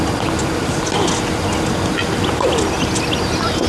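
Tennis balls being struck and bouncing on a hard court: sharp pops about every second and a half, each with a short falling ring, and fainter clicks between. Faint bird chirps near the end.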